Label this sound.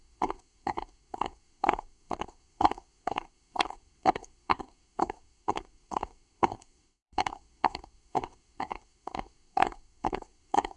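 horse hooves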